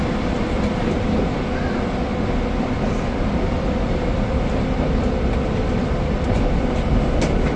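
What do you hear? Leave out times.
Cabin noise inside a moving battery-electric city bus.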